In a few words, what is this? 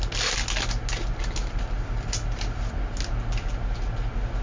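card pack wrapper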